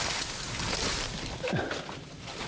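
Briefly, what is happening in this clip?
Rustling and footsteps in dry leaf litter and brush while a climbing rope is handled around a tree trunk, with a few sharp clicks and snaps.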